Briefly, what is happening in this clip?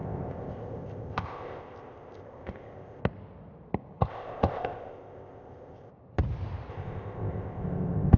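Aerial firework shells bursting overhead: about nine sharp bangs at uneven intervals, each trailing off in a rolling echo.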